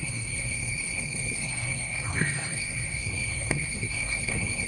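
Steady, high-pitched drone of insects, a cricket or cicada chorus, with a brief thin note about two and a half seconds in and a few faint ticks.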